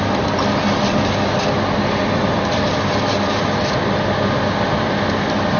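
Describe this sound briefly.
Steady whirring hum of a fiber laser marking machine's cooling fan, with a few faint clicks scattered through it.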